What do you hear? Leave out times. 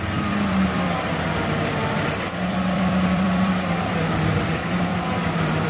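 Isuzu 10PD1 V10 diesel engine of a dump truck running steadily with its PTO engaged, driving the hydraulic hoist as the dump box tips up. A faint, slightly wavering whine rides over the engine.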